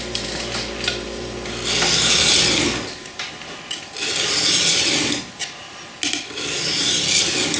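Dull, rusty knife blade drawn across a water-wetted diamond sharpening stone in slow rasping strokes, about one every two and a half seconds, with a few light clicks between them; the edge is just beginning to form.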